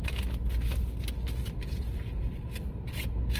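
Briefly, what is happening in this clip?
Car engine idling, heard from inside the cabin, with scattered irregular clicks and rubbing noises over it.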